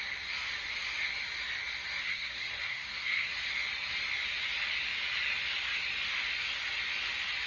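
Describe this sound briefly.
Flawless Legs battery-powered electric shaver running steadily as it is moved over the skin of a leg, cutting the hair; a constant high whir with no break.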